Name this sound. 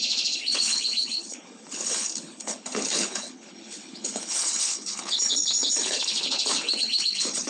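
songbird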